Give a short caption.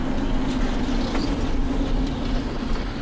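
Steady road and engine noise heard inside a vehicle cruising at freeway speed: a low drone under tyre rumble, with a few faint clicks.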